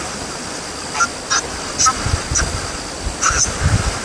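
Geese honking: a series of about six short calls, some in quick pairs, starting about a second in.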